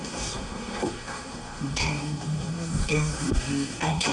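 Metal spatula stirring and scraping in an aluminium cooking pot of onions, mint and mutton fat frying in oil and ghee, with a soft sizzle and several sharp knocks of the spatula against the pot, most of them in the second half.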